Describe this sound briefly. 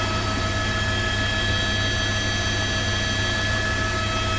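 News helicopter's engine and rotor heard from aboard, running steadily.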